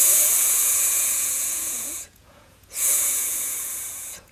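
A teacher's voice sounding out the phonics sound /s/ as a long hissing "sss", twice, the first about two seconds long and the second a little shorter.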